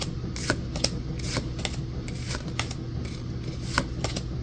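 Pokémon trading cards being flipped through one by one in the hands, each card slid from the back of the stack to the front with a short soft flick, irregularly about two or three a second, over a low steady hum.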